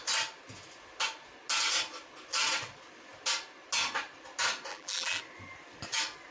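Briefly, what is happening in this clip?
Open-end steel spanner clinking against a nut on the steel leg brace of a sewing machine stand as the nut is tightened.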